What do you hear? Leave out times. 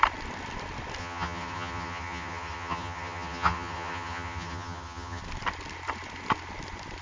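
Steady wind noise on the microphone during paraglider flight.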